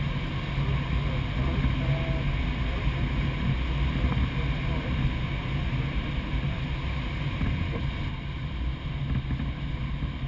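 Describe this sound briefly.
Steady rushing airflow over a Single Astir glider's canopy in flight.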